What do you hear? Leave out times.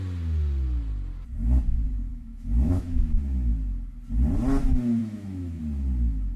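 A 2019 Mazda MX-5 Miata's 2.0-litre four-cylinder engine, revved over and over with the car standing still, heard from just behind the tailpipes.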